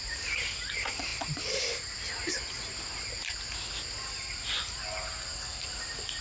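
Steady high-pitched insect chorus, with a few faint clicks and taps scattered through it.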